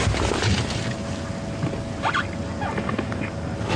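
Lioness feeding on a buffalo carcass, with irregular tearing and chewing noises over a faint steady hum.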